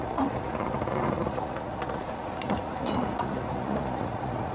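Open safari game-drive vehicle's engine running steadily at low speed on a rough bush track, with a few knocks and rattles from the vehicle jolting through a dip.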